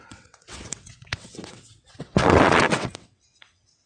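Handling and movement noises with light knocks and rustles while a knife is being fetched, then one loud scraping noise lasting under a second about two and a half seconds in.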